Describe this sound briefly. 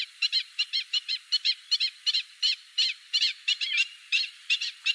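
Black-winged stilts calling.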